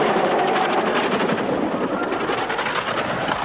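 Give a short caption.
Helicopter rotor and engine noise running steadily.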